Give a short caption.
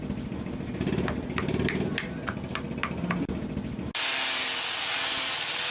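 Rapid, repeated blows of a hand tool striking a wooden handle block on a log.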